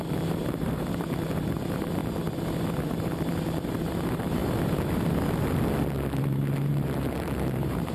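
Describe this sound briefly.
DJI quadcopter drone's motors and propellers, heard through a camera mounted on the drone: a loud, steady buzz mixed with wind rush.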